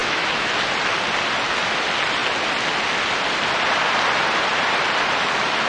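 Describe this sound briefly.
Steady rain and wind.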